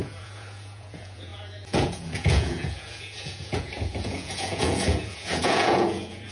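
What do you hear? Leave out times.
Plastic refrigerator drawers being slid out and handled.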